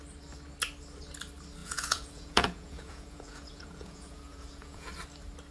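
Crisp apple being chewed close to the mouth: a run of sharp crunches, the loudest about two and a half seconds in, then a softer one near the end.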